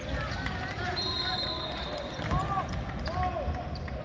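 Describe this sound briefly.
Basketball bouncing on a hardwood court during a game, with players' and spectators' voices calling and chattering in a large gym hall.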